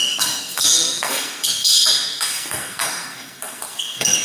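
Table tennis rally: the ball is struck back and forth by the bats and bounces on the table, making a quick run of sharp clicks about two a second. Some of the hits ring briefly with a high ping.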